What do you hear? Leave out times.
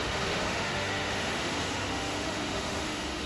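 Transit bus running past with steady engine and road noise.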